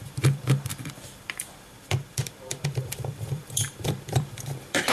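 Small, sharp plastic clicks and taps from fingers and a fingernail working at the edge of a Sony Xperia E4 smartphone's back cover, in an irregular run, with a louder scratchy rustle near the end.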